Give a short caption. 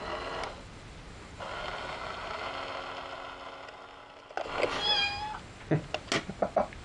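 Itazura cat coin bank toy set off: a short recorded meow.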